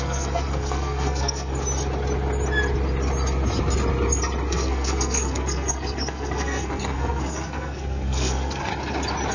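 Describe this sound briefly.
Bulldozer's diesel engine running under changing load.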